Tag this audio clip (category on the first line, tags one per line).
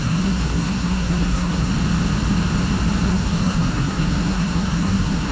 Soundscapes > Nature
soundscape
nature
raspberry-pi
alice-holt-forest
natural-soundscape
field-recording
phenological-recording
meadow